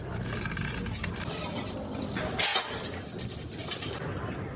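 Workshop background with a steady low hum and a few short metallic clinks and knocks, as of tools or engine parts handled.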